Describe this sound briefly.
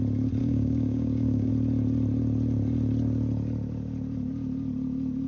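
Can-Am Maverick X3's turbocharged three-cylinder engine idling steadily through a Treal Performance sport exhaust, freshly started.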